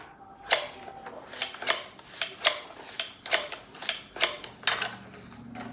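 Crank of a plastic toy stuffing machine being turned by hand, clicking about twice a second while it pushes fluff into a plush bear. A low steady hum comes in near the end.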